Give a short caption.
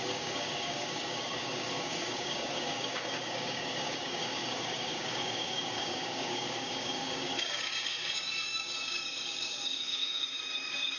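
Power saw running and cutting a wooden board to size, a steady motor whine over the cutting noise.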